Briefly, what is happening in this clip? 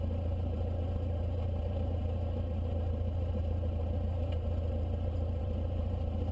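Light aircraft's piston engine running at low power while taxiing, heard from inside the cabin as a steady low drone.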